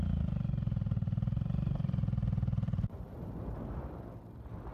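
A small engine running steadily with a fast, even throb. It cuts off suddenly about three seconds in, and a fainter rumbling noise follows.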